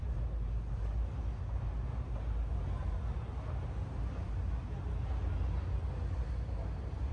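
Escalator running, a steady low rumble.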